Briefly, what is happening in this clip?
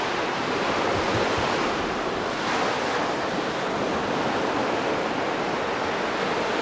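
Sea surf breaking and washing up a beach in a steady rush.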